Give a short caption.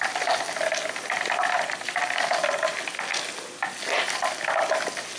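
Wet squelching and spattering as a mesh nut-milk bag full of blended almond pulp is squeezed by hand, the almond milk running out into a glass bowl of milk below.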